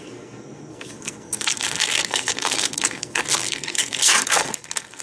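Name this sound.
booster pack wrapper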